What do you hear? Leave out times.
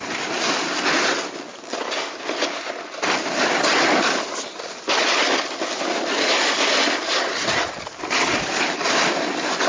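Snowboard sliding and scraping over firm groomed snow, a loud rushing hiss that swells and eases as the edge bites through the turns.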